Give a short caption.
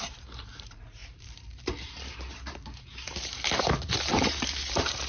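Crinkling and rustling of white paper packaging wrapped around bubble wrap as it is handled and pulled open by hand, with some tearing.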